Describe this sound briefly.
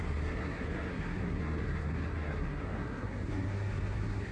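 Low rumble of motor vehicles on a nearby road, the engine tones swelling and fading as vehicles pass.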